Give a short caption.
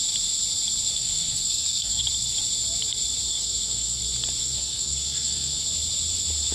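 A steady, high-pitched chorus of insects, crickets or cicadas, buzzing without a break. A few faint clicks come from the aluminium belt buckle being handled.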